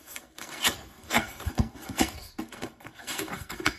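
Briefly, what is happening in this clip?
Cardboard box being handled and opened: irregular scrapes, rubs and knocks of cardboard as the box is turned over and its tabbed flaps are pulled open.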